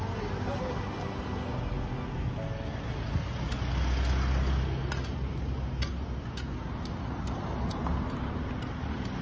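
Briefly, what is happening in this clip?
Road traffic: motor vehicles passing one after another, each swelling and fading over a steady low engine rumble, with scattered light clicks.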